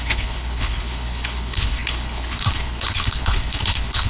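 Typing on a computer keyboard: a few scattered keystrokes, then a quicker run of typing in the second half, over a low steady hum.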